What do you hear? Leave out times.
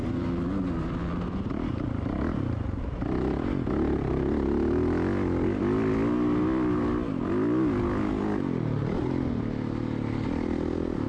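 Yamaha YZ450FX's single-cylinder four-stroke engine, heard from on the bike as it is ridden around a motocross track. It revs up and falls back over and over as the throttle opens and closes through corners and jumps.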